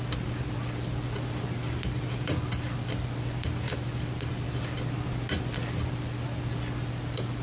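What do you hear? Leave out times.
Small, sharp clicks from a disc detainer pick turning the discs inside a five-disc brass euro-cylinder disc detainer lock, about ten of them at uneven intervals.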